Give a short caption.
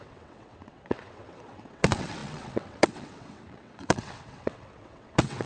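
Aerial fireworks shells bursting overhead: a fast, irregular series of loud, sharp bangs, each trailing off in an echo.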